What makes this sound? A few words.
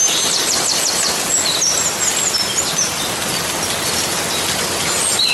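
bird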